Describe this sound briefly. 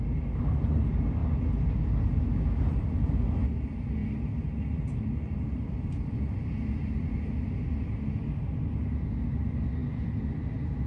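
Cabin noise of a Tokaido Shinkansen running at speed: a steady low rumble of wheels on rail and rushing air. It swells a little.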